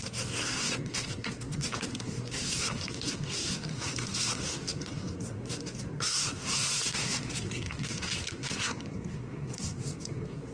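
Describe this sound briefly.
A sheet of paper being folded into a paper airplane on a wooden tabletop: irregular bursts of rustling and crinkling as folds are pressed and creased, with scattered small clicks and taps between them, over a faint steady low hum.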